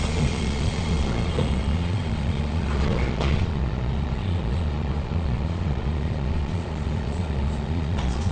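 Siemens C651 metro train's doors sliding shut at the start, with a sharp knock a few seconds later, over the steady low hum of the carriage at rest. Near the end steady electric tones from the traction equipment come in and a low whine starts to rise as the train begins to pull away.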